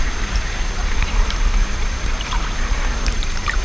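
Shallow sea water lapping and sloshing around a camera held half in the water, with a steady low rumble and scattered small splashes and clicks.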